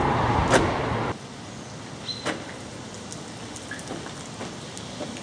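A steady low motor hum with noise, which stops abruptly about a second in, leaving quiet outdoor background with a few faint clicks and a short high chirp.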